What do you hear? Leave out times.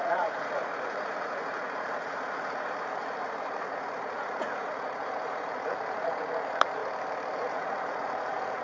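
Steady hum of an idling vehicle engine.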